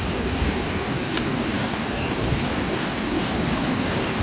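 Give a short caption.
Steady rush of a shallow, rocky river flowing over stones.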